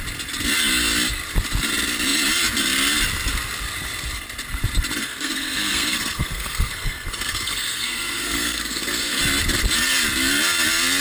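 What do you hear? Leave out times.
Yamaha YZ250 two-stroke dirt bike engine revving up and falling back again and again as it is ridden hard over a rough dirt track. Sharp knocks and rattles from bumps, and wind rumble on the microphone, run underneath.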